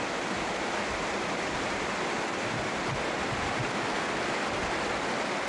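River current running over rocks, a steady rushing wash of water.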